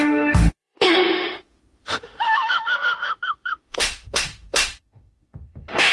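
Two tabby cats fighting: three sharp slap-like hits of paw swipes about four seconds in, then a loud hiss about six seconds in.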